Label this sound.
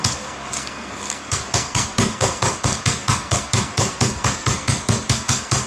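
pounding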